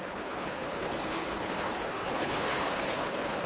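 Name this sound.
sea water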